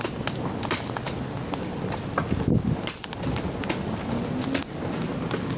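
Dry grass burning in a clay pot stove, crackling with quick irregular snaps and pops. One louder dull thump about two and a half seconds in.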